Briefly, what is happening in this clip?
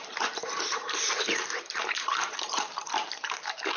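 Close-miked eating sounds from a bowl of spicy ramen noodles in broth: continuous wet chewing and mouth clicks, with several louder, longer slurps, about four of them.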